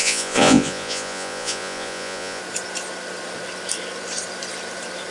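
A single short thump about half a second in, then faint small handling noises of paper at a craft bench over a steady low electrical hum.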